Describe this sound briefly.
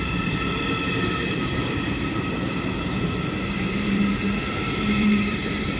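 Deutsche Bahn ICE high-speed electric train running past along the platform: a steady whine from its electric drive over wheel and rail rumble. A lower hum slowly rises in pitch as the train gathers speed.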